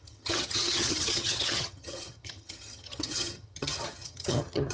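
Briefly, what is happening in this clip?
Butter paper and a thin plate crinkling and rustling as hands scoop a crumbly ground peanut-and-jaggery mixture onto the paper, in irregular bursts.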